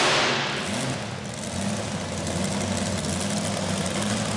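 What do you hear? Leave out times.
Super modified 2WD pulling truck's engine running at full throttle under the load of the sled, loud and dense with the pitch wavering.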